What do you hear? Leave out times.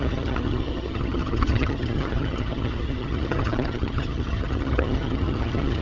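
Full-suspension mountain bike ridden fast down a dirt singletrack, heard from a camera mounted on the bike: tyres rolling over dirt and stones with the bike rattling, over a steady low rumble, and sharp knocks from bumps now and then.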